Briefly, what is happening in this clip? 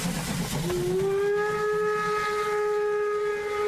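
Train running with a fast, even rhythmic beat.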